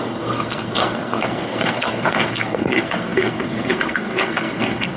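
A crisp homemade dill pickle being bitten into and chewed, giving an irregular run of crunches, two or three a second.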